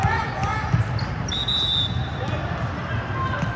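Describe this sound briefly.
Basketball game in a large indoor hall: a ball bouncing on the hardwood court amid scattered knocks, with players and spectators calling out.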